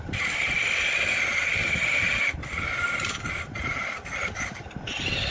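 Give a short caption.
A turning tool scraping the surface of a wooden vase spinning on a lathe: a steady rasping hiss with frequent short breaks as the cut eases off.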